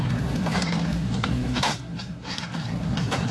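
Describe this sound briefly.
IHI mini excavator's diesel engine running at working revs with the hydraulics.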